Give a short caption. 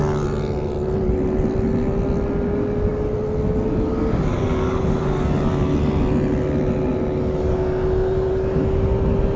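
Motorcycle engine running at a steady cruising speed, heard from the rider's own bike with wind rushing over the microphone.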